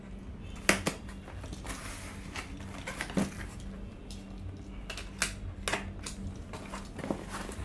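A cardboard shipping box being cut open with a small cutter: irregular scrapes, taps and cracks of the blade on packing tape and cardboard, the sharpest crack about half a second in.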